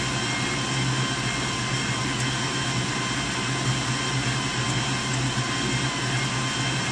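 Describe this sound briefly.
Electric stand mixer running steadily at speed, its wire balloon whisk beating foamy egg whites in a stainless steel bowl: a constant motor whir and hum.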